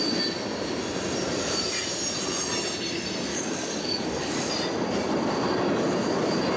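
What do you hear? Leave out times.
Freight train of covered hopper cars rolling past close by: a loud, steady rumble of steel wheels on rail, with a thin, wavering high wheel squeal over it and a few sharp clacks as wheels cross rail joints.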